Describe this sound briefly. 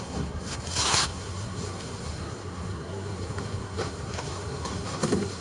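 Steady wind rumble on a hang-glider-mounted camera's microphone, with a few short rustles and clicks from the pilot's harness gear and boots scuffing on gravel.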